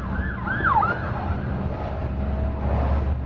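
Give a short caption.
UD Quester truck's diesel engine droning steadily, heard from inside the cab while driving.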